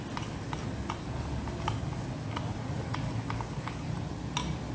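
Metal spoon clicking and scraping against a glass bowl while stirring a thick yogurt-and-spice marinade: faint, irregular light ticks, about three a second, with one sharper clink near the end.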